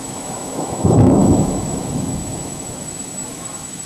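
A thunderclap from an approaching thunderstorm: a sudden deep rumble about a second in that fades slowly over the next two seconds.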